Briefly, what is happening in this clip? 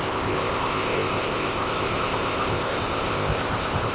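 Waterfall rushing, a steady, unbroken noise of falling water.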